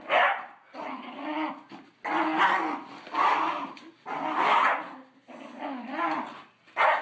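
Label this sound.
dog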